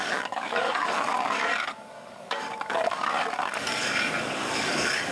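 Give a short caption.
Butter sizzling as it melts in a large hot metal pan.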